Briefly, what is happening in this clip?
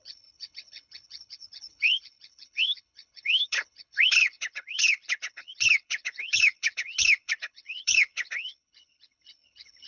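Grey francolin calling: shrill whistled notes that rise and fall, given in quick runs in three bouts.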